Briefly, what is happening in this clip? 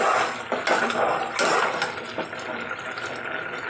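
Metal spatula scraping and knocking against a metal pot while stirring vermicelli kheer.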